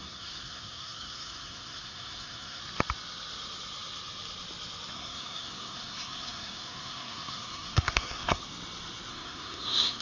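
Steady outdoor hiss with sharp clicks: one about three seconds in, several close together about eight seconds in, and a brief higher noise near the end.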